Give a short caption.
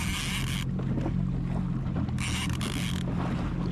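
Jet ski engine idling steadily.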